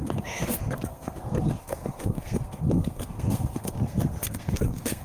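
Footsteps tramping through dry grass and brittle stalks: irregular low thuds of the steps, with the crackle and snap of dry stems underfoot.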